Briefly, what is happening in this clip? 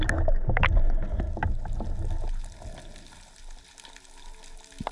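Water churning and bubbles rushing past an underwater camera housing as a spearfisher dives from the surface, with scattered clicks.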